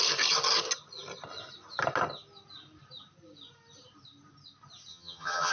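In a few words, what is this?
hand file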